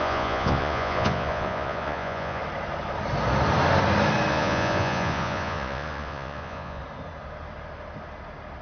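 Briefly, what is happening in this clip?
Volvo FH 540's 13-litre six-cylinder diesel idling steadily.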